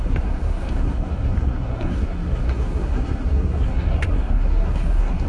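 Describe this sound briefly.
Steady low rumble of road traffic, picked up by a small camera's built-in microphone, with faint scattered ticks of footsteps on a wooden boardwalk.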